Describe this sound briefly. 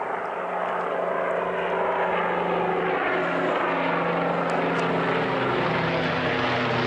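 DC-10 air tanker's three turbofan engines at takeoff power as it climbs out and passes overhead.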